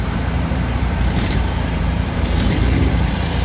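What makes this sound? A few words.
motor grader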